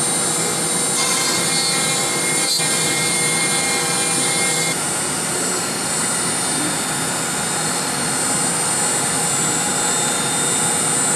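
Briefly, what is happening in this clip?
CNC router spindle running with a steady high whine while its bit drills clearance holes into an MDF board.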